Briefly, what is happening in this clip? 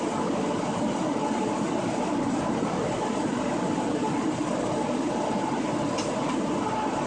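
Inside the cab of a DB class 143 electric locomotive running along the line: a steady rumble of wheels and running gear with a faint steady whine.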